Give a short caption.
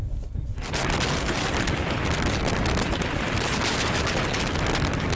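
Low rumble of a moving train.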